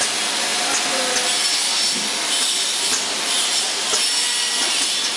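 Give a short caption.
Four-head automatic motor oil filling machine running.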